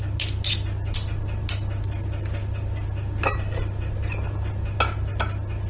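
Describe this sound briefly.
A metal spoon stirring and scraping a thick paste sauce in a small ceramic bowl, with irregular clinks of spoon on bowl.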